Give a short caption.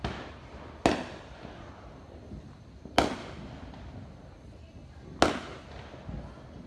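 Distant aerial fireworks bursting.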